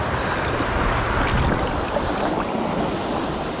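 Steady rush of running river water, with wind buffeting the microphone.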